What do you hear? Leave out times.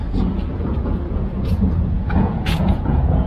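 Steady low rumble of outdoor street ambience, with a few short clicks.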